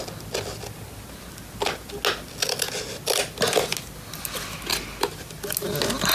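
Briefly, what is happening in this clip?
Small craft scissors snipping cardstock, trimming the overhang off the folded corners of a paper box lid: an irregular run of short, sharp snips and clicks.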